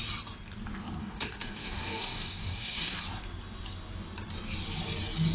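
A steel spoon stirring and scraping around a stainless-steel pot of hot milk mixed with dissolved china grass (agar) and sugar syrup, with a few light clinks of spoon on pot over a soft steady hiss.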